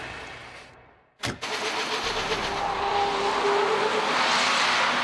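Semi-truck tractor unit driven hard on tarmac: the engine runs under load and a rush of tyre noise builds, loudest in the second half, as the truck skids. A short click comes about one and a half seconds in.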